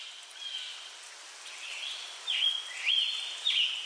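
Soft outdoor hiss with a series of high, thin whistling tones that swoop up and down, growing clearer in the second half.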